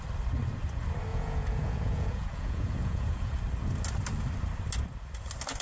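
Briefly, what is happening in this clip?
Toyota Land Cruiser Prado's engine running at low revs as the SUV crawls out of a washout under the snow.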